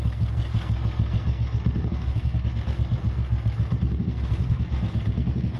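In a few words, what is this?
motorcycle exhaust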